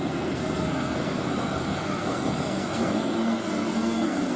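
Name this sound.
motorcycle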